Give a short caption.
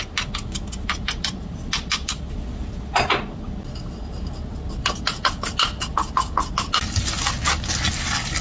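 Wooden pestle knocking and grinding pine nuts in a wooden mortar: a long run of irregular sharp clicks and knocks.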